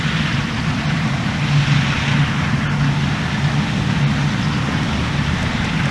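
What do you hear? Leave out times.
New Holland CR10.90 combine harvester running steadily under load as it harvests oilseed rape: an even drone from the engine and threshing machinery, with no change in pace.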